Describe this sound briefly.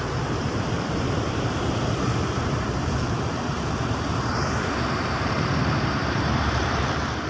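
Diesel coach engines running as a bus pulls out of the garage.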